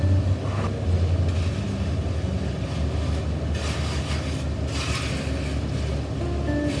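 A long straightedge scraped across wet concrete as it is screeded level, in a few strokes that are clearest in the second half, over a steady low hum from a running machine.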